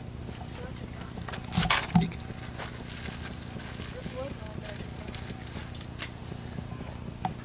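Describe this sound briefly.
A steady low hum with scattered short, sharp clicks and knocks.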